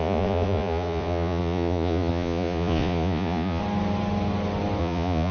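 Steady machine drone at a constant pitch, with one sharp click about three seconds in.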